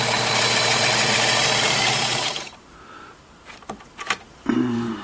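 Singer Model 237 sewing machine running at a steady speed, stitching a straight seam through double-layered upholstery fabric, then stopping abruptly a little under two and a half seconds in. A few sharp clicks and a short hum follow near the end.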